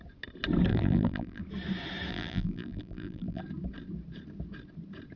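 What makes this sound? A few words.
scuba bubbles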